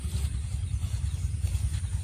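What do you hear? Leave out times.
Open-air rural ambience.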